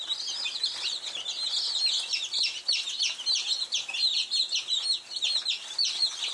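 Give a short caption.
A brooder full of young chicks peeping all at once: a dense, unbroken chorus of short, high, falling peeps. The chicks are warm under the heat lamp and settling down.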